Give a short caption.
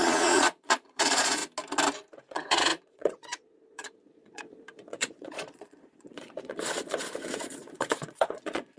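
Ratchet driving quarter-inch mounting screws in loud bursts of rapid rattling.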